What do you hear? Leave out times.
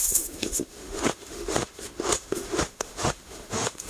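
Blended shaved ice being chewed close to the microphone.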